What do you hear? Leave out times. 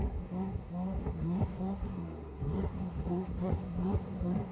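2021 Porsche Macan S's 3.0-litre twin-turbo V6 exhaust out of dual twin tailpipes, idling and repeatedly blipped.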